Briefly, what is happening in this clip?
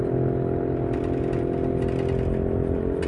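Vehicle engine running steadily amid traffic noise.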